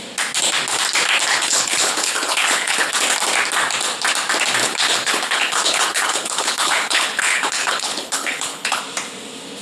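A group of people clapping their hands, dense and uneven, starting about half a second in and dying away near the end.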